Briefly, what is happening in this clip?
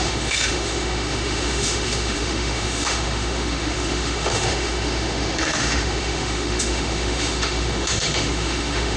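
Cookware being handled: a knife, a pot lid and a stirring spoon on a frying pan give scattered sharp clinks and knocks, around ten in all.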